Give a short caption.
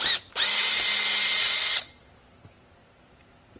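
Cordless drill/driver backing Phillips screws out of the back of an LED lighthead housing.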